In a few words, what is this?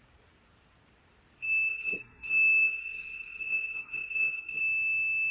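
multimeter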